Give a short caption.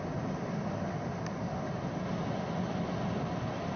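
A large wildebeest herd crossing a river: a steady din of splashing water and trampling hooves, with wind on the microphone.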